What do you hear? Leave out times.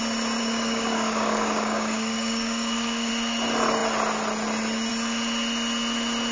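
Unimat SL mini lathe running steadily with a high motor whine.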